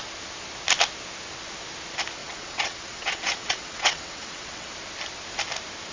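Plastic 3x3x7 cuboid puzzle being turned by hand: about a dozen short, sharp clicks of its layers turning, irregularly spaced, some in quick pairs.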